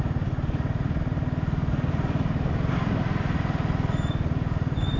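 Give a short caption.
Yamaha R15's single-cylinder engine running steadily as the bike rides a rough dirt road.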